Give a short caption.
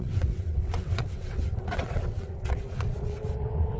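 Irregular scrapes and knocks over a steady low rumble.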